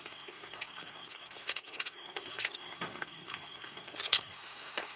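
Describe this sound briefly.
Scattered metallic clinks and taps as hand tools and scooter frame parts are handled on a metal-topped workbench.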